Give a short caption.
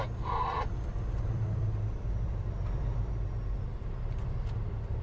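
Semi truck's diesel engine and road noise heard from inside the cab while driving.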